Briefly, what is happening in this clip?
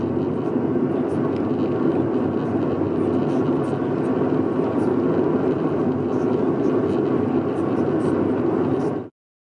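Steady engine and tyre noise of a car driving at road speed, heard inside the cabin as a low, even drone.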